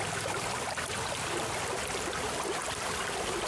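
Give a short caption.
Steady babbling of running water, like a small stream, with a fine continuous trickling and gurgling texture.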